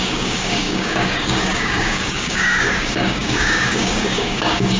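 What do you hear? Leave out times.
Hand kneading ragi (finger millet) dough in a stainless steel bowl: soft squishing and scraping of the dough against the steel, with a few light knocks on the bowl.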